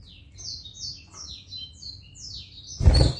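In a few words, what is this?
canary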